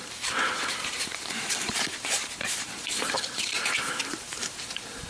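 Game cards being handled and flipped through by hand: soft rustles and a scattering of light clicks and snaps as the cards slide and tap against each other.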